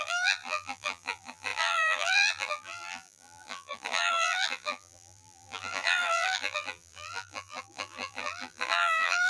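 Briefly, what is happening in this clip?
Ameraucana chickens calling over and over, clucking and crowing, with short pauses between calls.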